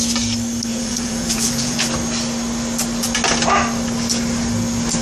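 Steady low electric hum of a refrigerator running, with a sharp thud at the start and another knock about three seconds in.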